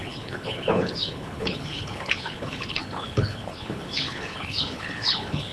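Eating by hand: soft, irregular smacks and clicks of chewing, with fingers mixing rice and fish curry on a steel plate.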